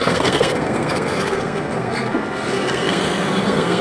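Radio-controlled monster truck landing off a jump with a thump about half a second in, then its motors and tyres running on across the dirt track.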